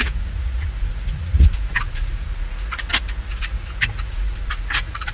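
Small plastic LEGO pieces clicking as they are handled and snapped together, a scattered run of faint ticks, with a dull thump about one and a half seconds in.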